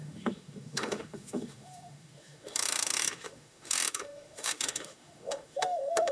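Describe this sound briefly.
Ratchet wrench clicking in short runs, with scattered metallic clicks and knocks, as a coolant bleed valve on the engine's hoses is worked loose.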